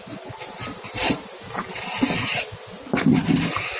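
Pencil drawing on sketchbook paper: faint graphite scratching in a few short strokes.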